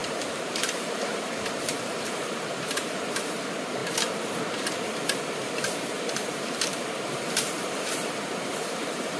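Sharp, irregular clicks, about one or two a second, over a steady hiss.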